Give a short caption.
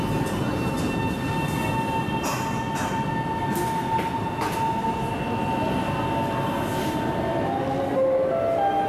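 Hangzhou Metro Line 1 Type B train heard from inside the car as it pulls out of a station and runs into the tunnel, with a steady rumble of wheels on rail.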